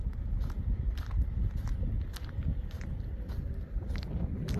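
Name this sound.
footsteps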